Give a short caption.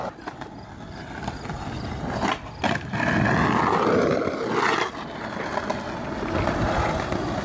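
Skateboard wheels rolling over stamped concrete banks, the rolling swelling and fading as the riders carve. Several sharp clacks of boards popping and landing break in.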